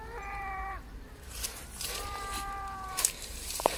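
An animal calling twice, each a steady pitched call of about a second, the second starting about a second after the first ends. A short sharp click comes near the end.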